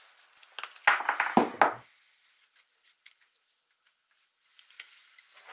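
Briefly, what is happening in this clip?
Metal hand tools and a small brass pipe fitting being handled and set down on the workbench: clinks and clatter in four short bursts.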